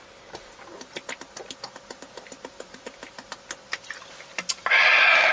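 A man gulping a carbonated soft drink from a plastic bottle: a quick run of small swallowing clicks, about five a second, then a short loud exhale near the end.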